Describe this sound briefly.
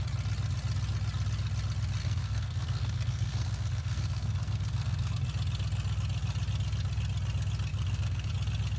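Ford 302 small-block V8 boat engine idling steadily through open chrome headers.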